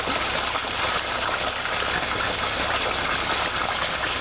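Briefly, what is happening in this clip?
Steady rushing hiss of water running from a garden hosepipe.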